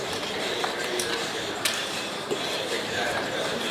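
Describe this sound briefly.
Background chatter of voices at a casino table, with short sharp clicks of clay roulette chips being handled and stacked by the dealer now and then.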